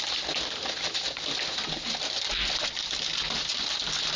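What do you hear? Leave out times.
A litter of 3½-week-old Labrador retriever puppies squeaking, whimpering and grunting continuously as they scramble and wrestle, with a steady crinkle of newspaper under their paws.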